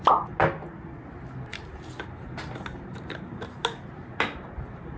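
Plastic skincare bottles being handled on a desk: two sharp knocks just after the start as a bottle is set down, then scattered light clicks and taps as the toner bottle is picked up and its cap taken off.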